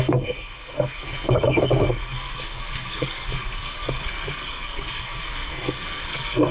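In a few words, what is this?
water splashing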